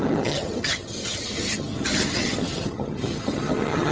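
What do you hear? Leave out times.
Amtrak Pacific Surfliner train passing close by.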